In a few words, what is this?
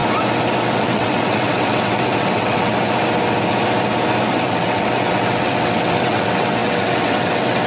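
engine room machinery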